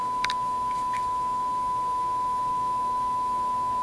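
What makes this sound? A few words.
test tone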